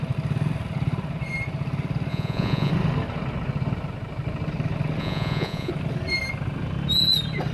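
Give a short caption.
Small motorcycle engine running at low speed, its note rising and falling as the bike is ridden slowly around a tight test course.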